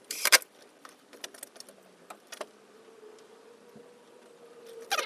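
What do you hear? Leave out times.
A cordless drill run in a few short bursts.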